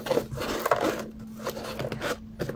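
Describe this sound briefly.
Hands rubbing, scraping and handling a cardboard shipping box.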